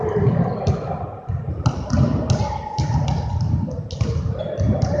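Basketballs bouncing on a hardwood gym floor: a string of irregular thuds, a few per second.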